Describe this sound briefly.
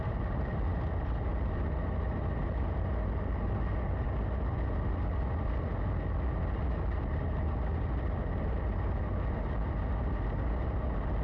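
Engine of a winged dirt-track race car, heard from an onboard camera, running loudly and steadily at high revs with little change in pitch.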